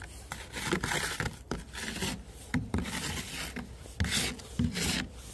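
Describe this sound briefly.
Wet, heavy snow being scraped and brushed off the side of a car around the door, a run of short, irregular rubbing and scraping strokes.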